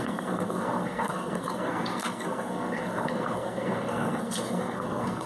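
A person chewing snow crab close to the microphone, with soft wet mouth sounds. A few sharp clicks come from picking at the crab-leg shell, the loudest about two seconds in.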